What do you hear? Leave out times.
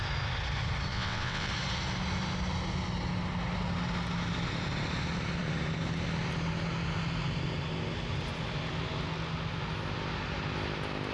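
Airbus A319 twin jet engines (CFM56) on a landing.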